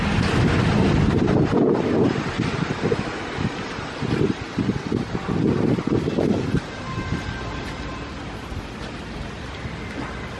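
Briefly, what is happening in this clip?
Corrugated sheet-metal gate being opened, rumbling and rattling with irregular clanks.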